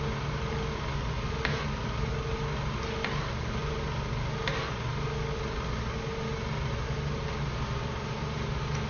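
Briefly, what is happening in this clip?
Steady machine hum with a low drone and a fainter, higher steady tone, unbroken throughout.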